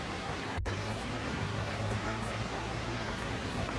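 Steady, even hiss of outdoor noise on the camera microphone, with no distinct events, cutting out for an instant just under a second in.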